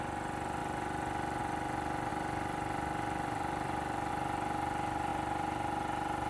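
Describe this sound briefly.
MAX AK-7000A II portable air compressor running steadily.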